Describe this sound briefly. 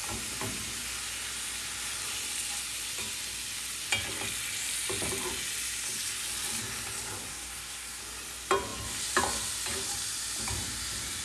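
Chicken feet and onions frying in hot oil in a cast-iron pot: a steady, loud sizzle that eases a little over time.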